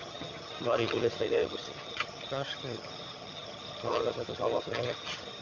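Crickets chirring steadily and high-pitched in the night background, under a few short spoken phrases.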